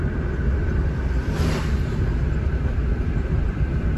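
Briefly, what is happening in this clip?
Road and engine noise inside a moving car's cabin: a steady low rumble.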